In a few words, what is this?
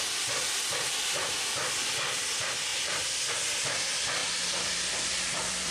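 steam locomotive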